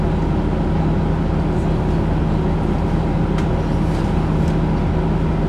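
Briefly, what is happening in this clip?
Steady drivetrain hum of an Orion VII Hybrid first-generation transit bus, heard from inside the cabin.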